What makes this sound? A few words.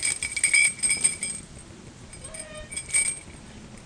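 bell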